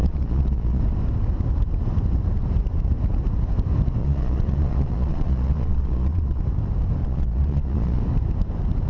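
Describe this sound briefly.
Wind noise from airflow buffeting the microphone of a camera mounted on an unpowered hang glider in flight: a steady, loud low rumble with no engine and no breaks.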